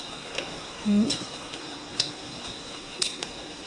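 Someone chewing with the mouth close to the microphone, making a few faint, sparse clicking mouth sounds, with a brief low hum of the voice about a second in.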